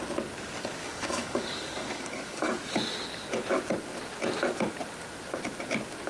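A steel chisel chipping and scraping excess hardened epoxy off a wooden molding: a string of short, irregular clicks and scrapes, quiet.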